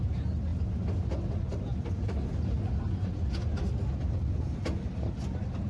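Amusement-park mini train rolling slowly along its track: a steady low rumble with a few sharp clanks from the carriages.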